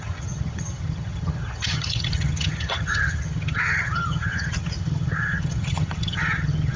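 Crows cawing repeatedly, short calls coming every second or so, over a steady low rumble. A single sharp click about one and a half seconds in is the loudest sound.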